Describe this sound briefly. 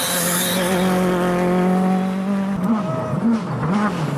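Turbocharged four-cylinder R5 rally cars, among them a Ford Fiesta R5 and a Citroen DS3 R5, run hard on stage in several separate passes.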